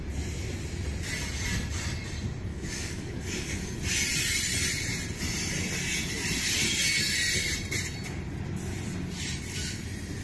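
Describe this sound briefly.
Freight train of covered hopper cars rolling past at close range.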